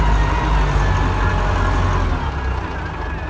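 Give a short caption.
IMT 577 tractor's diesel engine running steadily while pulling a disc harrow, heard from inside the cab.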